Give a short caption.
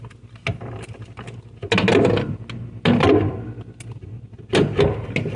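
Hard plastic knocking, clicking and scraping as a refrigerator water-filter cartridge is pushed and twisted against the GE SmartWater filter housing: a mismatched replacement cartridge that does not seat.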